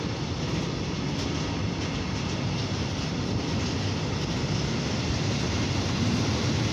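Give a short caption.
Freight train of tank wagons passing close by at speed, its wheels rumbling steadily and loudly on the rails.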